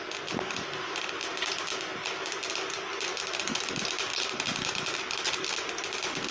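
Mustard seeds popping and crackling in hot oil in a kadai: a rapid stream of sharp little clicks, scattered at first and much denser from about one and a half seconds in. The popping is the sign that the oil is hot enough for tempering.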